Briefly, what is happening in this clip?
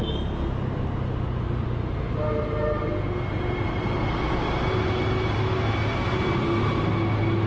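Road traffic noise: vehicles running.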